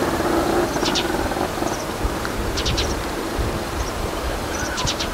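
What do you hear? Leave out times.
Stonechat calling.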